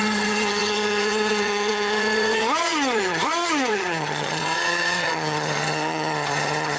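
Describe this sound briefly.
A radio-controlled model race boat's small two-stroke engine running with the boat held out of the water.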